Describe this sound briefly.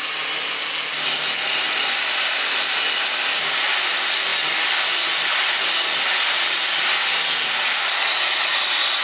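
Electric angle grinder running with an abrasive disc, grinding on a steel motorcycle clutch basket.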